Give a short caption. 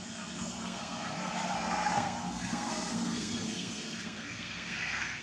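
A passing motor vehicle.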